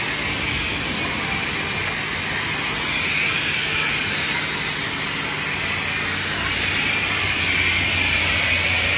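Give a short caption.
Self-serve car wash pressure-washer wand spraying a steady high-pressure jet of water onto a car. The hiss changes in tone as the spray is swept across different panels, with a low steady hum underneath that shifts in pitch a few times.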